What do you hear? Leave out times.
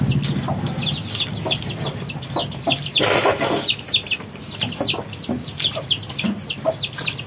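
Chickens clucking.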